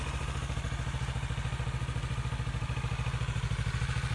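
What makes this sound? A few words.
motorcycle engine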